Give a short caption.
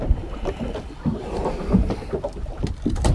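Wind gusting across the microphone and water slapping against a small boat's hull, an irregular low rumble, with a few sharp clicks.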